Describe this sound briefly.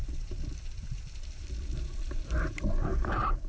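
Water heard underwater: a steady low rumble of moving water with scattered sharp clicks and a couple of brief brighter swells.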